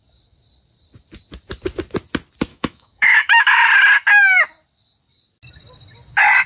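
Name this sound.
rooster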